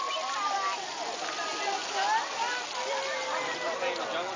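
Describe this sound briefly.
Many children's voices shouting and chattering at once over the steady hiss and splash of splash-pad water jets.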